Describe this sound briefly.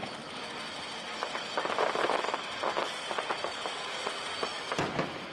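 Aerial fireworks going off.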